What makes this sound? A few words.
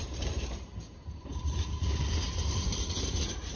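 tram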